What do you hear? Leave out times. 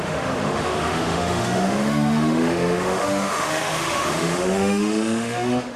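Motor scooters riding past one after another, each small engine's pitch rising as it accelerates away, the revs of several overlapping.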